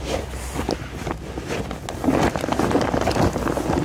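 Irregular rustling and soft knocks of someone shifting about and handling gear inside a small nylon tent, growing busier about two seconds in.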